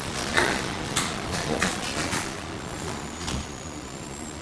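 Kawasaki C751B metro train's sliding passenger doors shutting: a run of clunks and knocks over the first two and a half seconds, over the steady low hum of the car. A faint high whine comes in about three seconds in.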